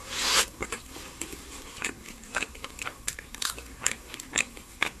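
Close-miked eating: a bite into a soft cream-topped bun with injeolmi rice cake and red bean filling, then chewing with scattered small mouth clicks.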